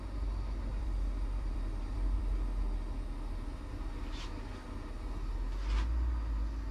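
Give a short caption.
Hand-held propane torch burning with a steady low rumble as its flame heats a stuck part in a vise to soften the thread-locking compound.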